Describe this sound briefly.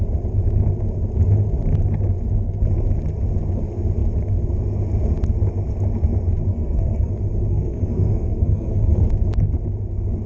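Steady wind rumble on the microphone of a gravel bike descending a dirt road at speed, mixed with the noise of wide gravel tyres rolling over the dirt. A few small clicks are heard now and then.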